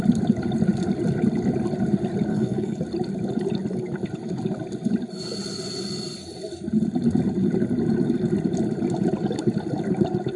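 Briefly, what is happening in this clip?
Scuba diver breathing through a regulator underwater, heard through the camera housing: long stretches of rumbling exhaust bubbles.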